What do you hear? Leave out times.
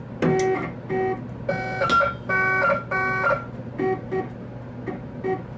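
A US Cutter SC vinyl cutter's stepper motors whining in a series of short stop-start moves, about a dozen bursts.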